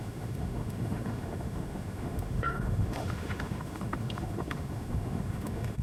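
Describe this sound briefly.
Chicken soup simmering in an earthenware pot, a low steady bubbling with faint small ticks.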